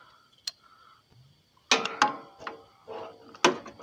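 Metal clicks and clinks from handling the Speedex 1632 gearbox cover plate and shift levers, with short ringing after the strikes. A faint click under a second in, a cluster of clinks about two seconds in, and the sharpest click about three and a half seconds in.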